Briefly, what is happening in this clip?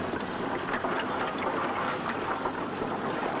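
High-sprocket crawler tractor rolling free off its tracks with no operator, a steady dense rattle and clatter of loose steel.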